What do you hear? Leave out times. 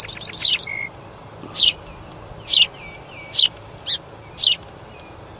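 Sparrow chirping.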